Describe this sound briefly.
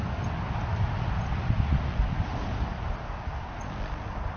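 Wind rumbling and buffeting on the microphone.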